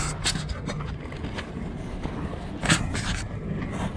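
Oil extractor's suction line sputtering, drawing air in irregular short hissing spurts: the engine oil has been sucked down to the bottom of the Yamaha TR-1 engine's oil pan. The loudest spurt comes about three seconds in.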